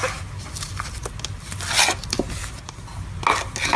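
Thick white slime squished and poked by fingers in a plastic tub, giving scattered soft clicks and crackles, with a few louder pops near the end.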